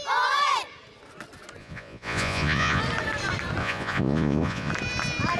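Young footballers shouting a team chant together in a huddle, breaking off about half a second in; after a short lull, scattered children's shouts and calls.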